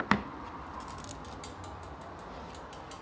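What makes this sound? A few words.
pet carrier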